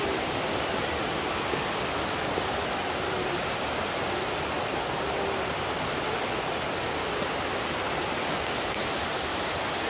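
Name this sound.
stream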